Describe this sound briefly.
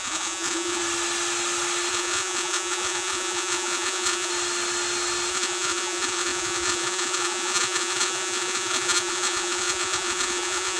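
Handheld cordless power tool with a socket on a tractor wheel nut.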